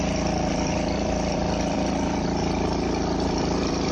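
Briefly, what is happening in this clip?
A few faint clicks and a knock.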